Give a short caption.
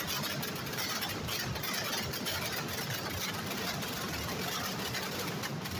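Mascletà firecrackers going off in a dense, unbroken rapid-fire barrage: ground bangers and aerial firecrackers exploding so close together that they merge into one steady, loud rattling rumble.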